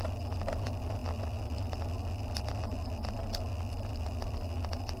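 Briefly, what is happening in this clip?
Heavy wind buffeting on a bike-mounted camera's microphone while cycling in city traffic: a loud, steady low rumble with road and traffic noise from passing cars and buses, and scattered sharp clicks and rattles from the bike.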